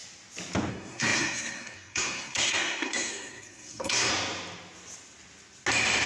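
About six irregular thuds and knocks, each followed by a short echo in a bare, tiled room. The loudest comes near the end.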